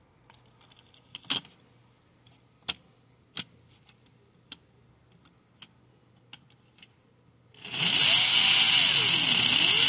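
A few sharp plastic clicks and taps as the HO slot car is handled on the track. About seven and a half seconds in, the Tyco HP7 chassis's electric motor starts with a loud, high buzzing whine, its pitch dipping and rising as the speed changes.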